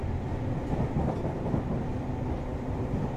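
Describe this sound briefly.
Tobu 60000 series electric train running steadily between stations, heard from inside the car: a loud, continuous rumble of wheels on rail with a steady hum and the clatter of wheels over rail joints.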